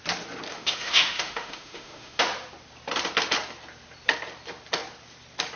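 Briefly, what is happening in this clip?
Stained wooden frame strips and a stained glass panel knocking, clacking and scraping against each other and the tabletop as the strips are worked onto the glass edge.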